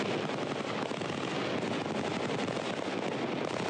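Dense, continuous crackle of rapid gunfire from several rifles firing at once, starting abruptly and holding an even level.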